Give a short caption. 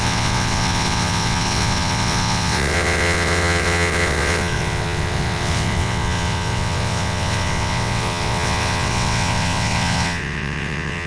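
Kubota compact tractor's diesel engine running steadily while towing.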